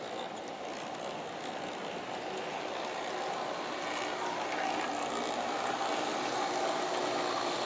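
G-scale Aristo-Craft E9 diesel locomotives running along the track at the head of a passenger train, a steady rolling and running noise with a faint hum. It grows gradually louder as the locomotives come close and pass.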